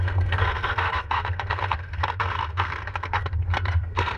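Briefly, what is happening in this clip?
Anchor chain rattling and scraping as the anchor is hauled aboard at a catamaran's bow, with many sharp clicks that come and go over a steady low rumble.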